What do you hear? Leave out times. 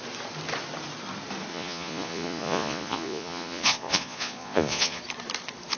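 Handling noise from a camera being picked up and moved, with several sharp knocks and rustles, under the indistinct voices of people talking in a room.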